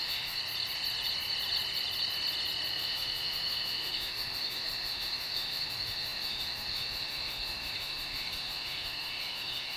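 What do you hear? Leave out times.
Night insect chorus: crickets and other insects trilling steadily in several pitched layers, with a fast pulsing very high trill above them.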